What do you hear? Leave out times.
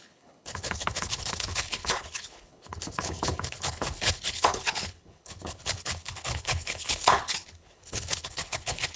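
Zwilling Henckels chef's knife cutting the rind off a whole pineapple on a wooden cutting board: repeated crunching, sawing strokes through the tough skin, with now and then a sharp knock of the blade on the board.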